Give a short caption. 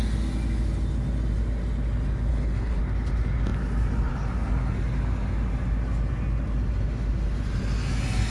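Car interior road noise while driving on a highway: a steady low rumble of engine and tyres.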